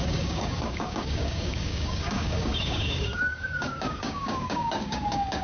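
Steel ladle clanking and scraping against black iron karahi woks over gas burners. About halfway through, quick regular ticks begin, about five a second, together with a tone that falls slowly in pitch.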